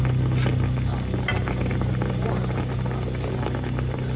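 Chicken cutlets bubbling and sizzling in a skillet of pan sauce with capers, a dense steady crackle of small pops over a low steady hum. One sharper click about one and a half seconds in.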